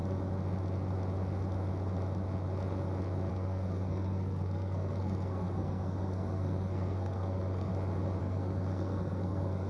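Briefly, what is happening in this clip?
Cessna 208 Caravan's PT6A turboprop engine and propeller in flight, heard from inside the cockpit as a loud, steady low drone.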